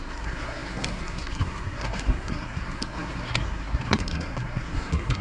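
Steady low rumble aboard a small boat, with a few sharp knocks and clicks on the hull as a stone crab trap's line and buoy go over the side.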